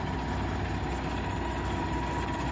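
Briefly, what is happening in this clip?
Paccar MX-13 inline-six diesel of a 2019 Peterbilt 389 day cab idling steadily.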